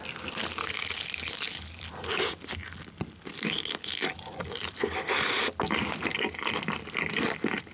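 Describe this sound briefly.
Close-miked eating of a yangnyeom-sauced fried chicken drumstick: biting and chewing with many quick, sharp crunches of the fried coating throughout.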